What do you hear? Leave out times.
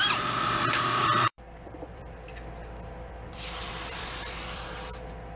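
An air die grinder whines against a steel gearbox shaft.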